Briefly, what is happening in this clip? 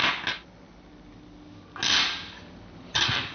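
Three sharp clicks from small fingerboard truck parts and tweezers being handled during assembly.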